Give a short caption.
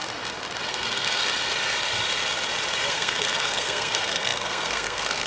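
T-Sky Machine Rifle Fountain, a 200-gram ground fountain, burning: a steady hissing spray of sparks with a fine crackle.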